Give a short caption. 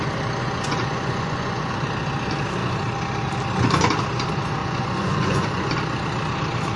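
John Deere 6115M tractor's diesel engine running steadily while it powers a timber trailer's hydraulic crane.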